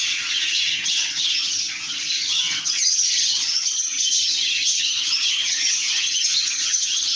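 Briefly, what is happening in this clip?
A flock of lovebirds chirping and chattering constantly, many high, shrill calls overlapping, with a faint steady hum underneath.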